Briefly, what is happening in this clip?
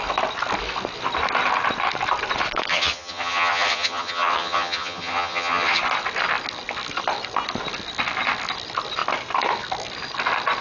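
A Corgi wolfing down dry kibble from a bowl: a fast, continuous stream of crunching and chomping, with kibble clicking against the bowl.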